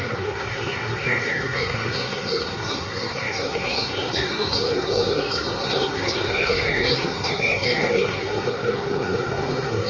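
Small birds singing in a reed-bed wetland: a series of quick, high, falling notes repeated about twice a second, with other chirps mixed in. Underneath is a low note repeating at a similar rate, over a faint hiss of background noise.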